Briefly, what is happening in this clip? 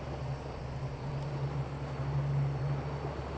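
Boat's outboard engine running with a steady low drone, over the rush of water along the hull.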